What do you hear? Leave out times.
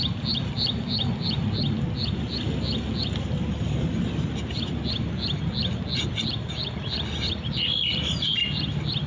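Birds chirping.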